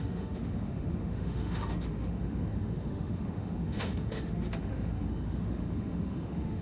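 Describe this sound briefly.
Steady low mechanical drone, with a few sharp metal knocks and clanks from a three-phase electric motor being handled and set on its mounting base.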